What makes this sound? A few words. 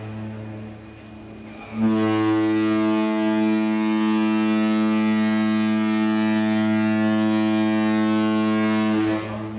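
ship horn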